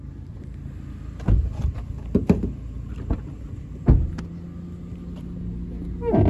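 Knocks and footsteps of a person walking to a small car and climbing in, over a low hum. A steady engine-like drone joins about two-thirds of the way in, and a loud rustle comes near the end.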